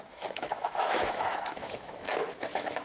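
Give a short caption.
Crinkling and tearing of a cellophane overwrap being peeled off a cardboard tea box.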